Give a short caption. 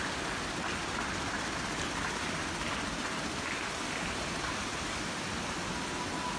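Distant applause from many people clapping at once, heard as a dense rain-like crackle.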